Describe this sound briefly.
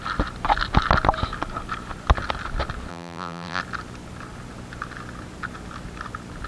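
Young tame jackdaw pecking and rummaging at hanging gear: scattered sharp beak taps and clicks over light scratching and rustling.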